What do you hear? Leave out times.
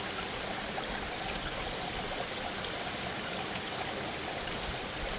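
Steady sound of flowing water.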